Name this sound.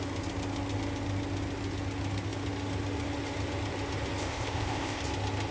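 sugarcane harvester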